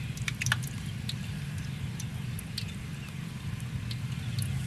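Oil heating in a wok on a portable gas stove: a steady low burner hum with scattered small pops and ticks, a cluster of them about half a second in.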